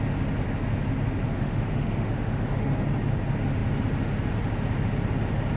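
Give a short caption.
Semi-truck's diesel engine running steadily at low revs, heard from inside the cab as the tractor backs slowly under a trailer to couple up.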